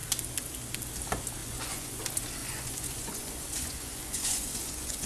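Cut sausage pieces sizzling faintly as they are laid into a hot frying pan, with a few light taps as the pieces go in.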